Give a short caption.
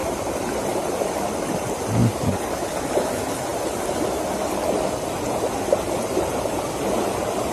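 Fast-flowing water rushing steadily down a small irrigation ditch.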